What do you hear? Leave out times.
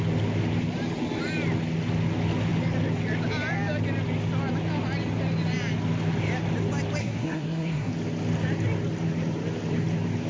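Boat outboard motor running steadily at cruising speed.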